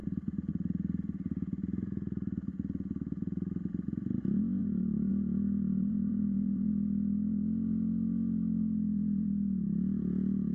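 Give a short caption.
Dirt bike engine running continuously on an off-road trail ride, its pitch rising and falling as the throttle is opened and closed.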